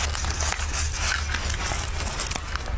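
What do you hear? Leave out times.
Close-miked chewing and crunching of a mouthful of black sesame seeds, a dense run of small crackling clicks.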